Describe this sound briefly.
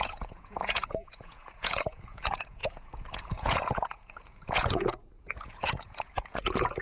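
Sea water splashing and sloshing against a camera held at the waterline by a swimmer, in quick, irregular splashes.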